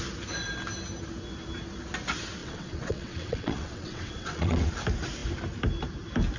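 A plastic underbody panel being handled and pushed into place against a metal bracket: rustling and scraping, then a few sharp knocks and thuds from about four seconds in, over a steady low hum.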